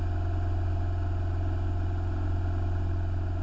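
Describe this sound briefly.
Piston engine and propeller of a single-engine light aircraft in flight, a loud steady drone heard inside the cabin.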